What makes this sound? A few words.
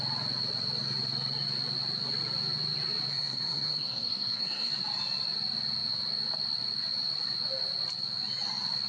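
insects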